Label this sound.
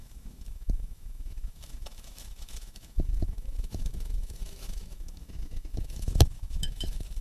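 paintbrush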